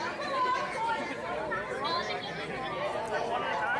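A group of people talking at once: overlapping chatter from several voices.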